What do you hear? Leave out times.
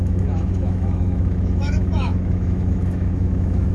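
A fishing boat's engine running steadily at idle, a constant low hum, with voices talking over it now and then.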